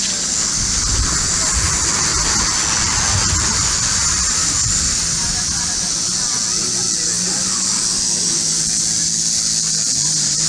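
Steady high-pitched buzzing chorus of cicadas in dry forest, with a few low thuds of footsteps about a second and a half and three and a half seconds in, and a faint low hum underneath.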